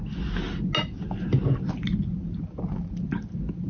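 Close-up chewing and mouth sounds with soft scattered clicks of a knife and fork. About a second in, one sharp, ringing clink of cutlery against the plate.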